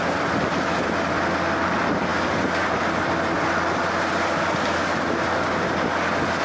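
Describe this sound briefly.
Art's Way TOP-SPREAD bale spreader running steadily under load, shredding a bale and throwing the straw, over the steady drone of the carrying machine's engine.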